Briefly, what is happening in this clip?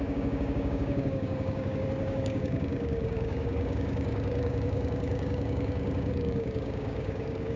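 Boat's inboard engine running steadily close by.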